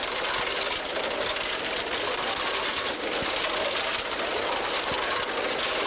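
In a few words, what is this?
factory machinery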